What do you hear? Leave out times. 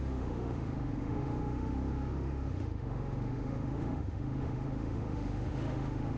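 A Honda ATV's single-cylinder four-stroke engine running steadily while riding a trail.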